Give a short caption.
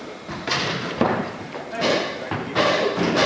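A basketball game in a gym: the ball bouncing on the court and thudding off hands, rim or floor in repeated irregular impacts, with players' indistinct voices and calls mixed in.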